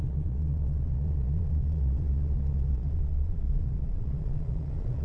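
Volkswagen MK6 GTI turbocharged four-cylinder on the move, heard inside the cabin: a steady low rumble of engine and road noise, whose deepest drone eases about four and a half seconds in.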